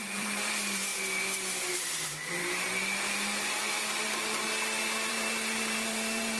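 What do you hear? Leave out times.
Hamilton Beach centrifugal juice extractor's motor running with a steady hum and high whine.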